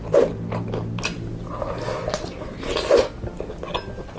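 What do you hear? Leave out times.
Close-up mouth sounds of a person chewing grilled chicken and rice eaten by hand.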